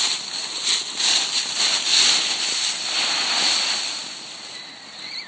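Dry fallen leaves crunching and rustling underfoot in uneven bursts, growing quieter after about four seconds.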